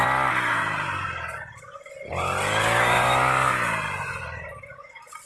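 Handheld brush cutter engine revving up to cutting speed and easing off twice, as the blade mows through standing wheat.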